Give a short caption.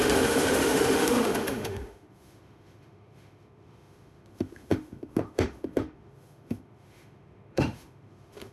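Electric mixer running steadily, its twin beaters whisking cake batter in a bowl.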